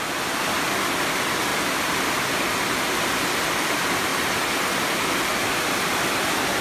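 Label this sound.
rain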